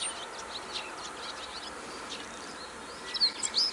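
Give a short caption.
Small birds chirping: many short, high chirps.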